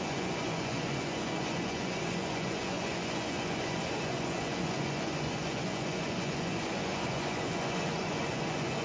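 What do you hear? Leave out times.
Giddings & Lewis 84 CNC vertical turning lathe running, a steady machine hum with a few faint steady tones over it, unchanging throughout.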